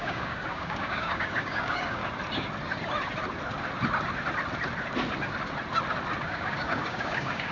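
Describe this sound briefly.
A large flock of chickens, hens and roosters, all clucking and calling at once in a dense, continuous din.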